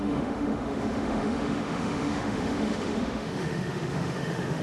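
Steady engine and machinery noise of flight-deck operations, with a low drone that drops out about three seconds in, leaving a thinner sound with a faint high whine.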